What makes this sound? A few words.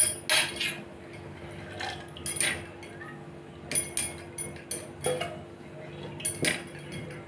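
steel dishes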